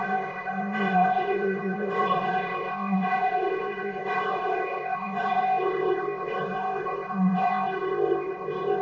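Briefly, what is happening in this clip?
A single swinging bronze church bell rung on its own.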